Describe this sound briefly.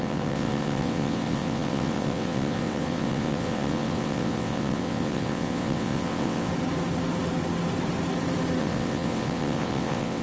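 Yanmar 850 combine harvester running steadily under load while cutting rice: a continuous diesel engine drone mixed with the whirr of the cutting and threshing machinery.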